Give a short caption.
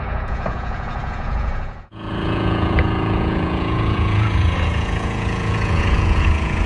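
An outrigger boat's engine running steadily.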